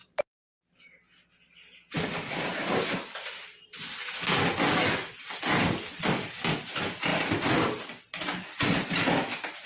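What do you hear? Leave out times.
Plastic-bagged packs of frozen meat rustling, crinkling and knocking as they are handled and lifted out of a fridge's freezer compartment.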